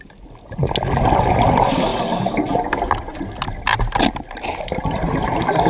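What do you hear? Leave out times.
Scuba diver breathing underwater through a regulator.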